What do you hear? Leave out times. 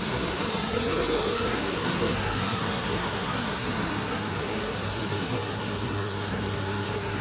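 Rolls-Royce Trent 7000 turbofans of a taxiing Airbus A330-800 running at low taxi power.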